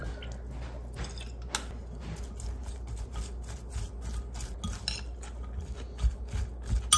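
Metal spoon mixing sliced celery with mayonnaise in a glass bowl, with repeated clicks and clinks of the spoon against the glass.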